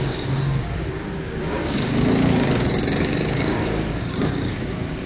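A motor vehicle's engine running steadily amid street traffic, growing louder for a second or so around the middle.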